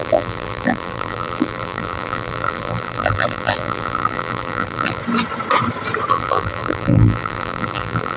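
Fettuccine in cream sauce simmering in a pot, with scattered soft pops and clicks, and a low thump about six and a half seconds in.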